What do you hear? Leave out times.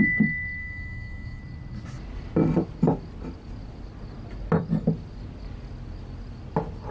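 Sandblasting.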